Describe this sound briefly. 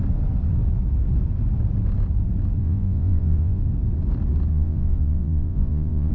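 Subaru Forester SJG's turbocharged flat-four engine running hard through a timed rally-sprint run on ice. It drones low and loud, its pitch rising and falling as the car accelerates and slows between corners.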